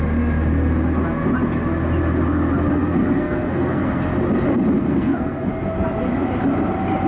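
E231-series commuter electric train running at speed, heard from inside the passenger car: a steady rumble of wheels on rail. The deepest part of the rumble eases about a second in.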